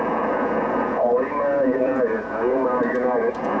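A voice received over shortwave single-sideband on a Yaesu ham transceiver, speaking through steady radio hiss in the narrow, telephone-like audio of an SSB receiver. The hiss starts at once; the distant voice comes in about a second in and stops just before the end.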